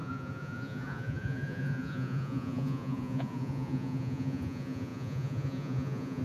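A siren wailing: one slow rise and fall in pitch that fades out about halfway through. Under it a steady low engine hum runs throughout.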